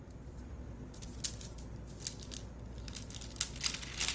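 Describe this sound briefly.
Sticker sheets and planner pages being handled.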